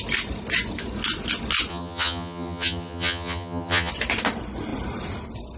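Crisp, irregular cracks and snaps of king crab leg shell being broken apart and picked open by hand, several a second for about five seconds, then it quietens.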